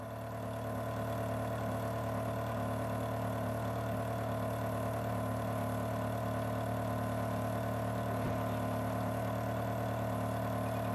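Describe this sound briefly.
Ferrari 360 Challenge Stradale's 3.6-litre V8 idling steadily.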